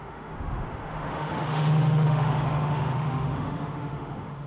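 A lowered Volkswagen Golf GTI driving past at low speed, its engine note steady in pitch, growing louder to a peak about two seconds in and then fading as it moves away.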